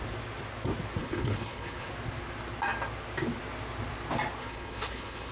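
Light knocks and clicks, about six of them and the loudest about two and a half seconds in, as things are handled on a kitchen counter.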